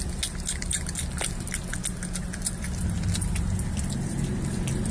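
Virginia opossum chewing wet cat food and sour cream: faint, quick smacking clicks, many in the first couple of seconds and sparser after, over a low steady hum.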